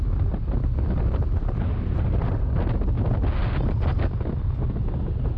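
Wind buffeting the microphone of a BMW R 1250 GS motorcycle riding downhill, over the low rumble of its boxer-twin engine, with a stronger gust about two and a half to four seconds in.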